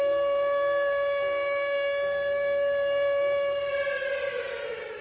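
Civil defence siren sounding one steady, held tone, then winding down near the end, its pitch falling as it fades away.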